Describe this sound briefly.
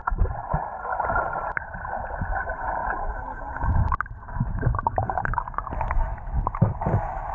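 Muffled underwater sound of a swimming pool picked up by an action camera in its waterproof housing: a steady rushing of water, dull and cut off in the highs, with scattered clicks and low thumps as legs move in the water.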